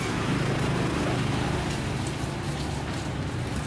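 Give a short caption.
Steady low engine hum of vehicle traffic, swelling and fading over busy market noise.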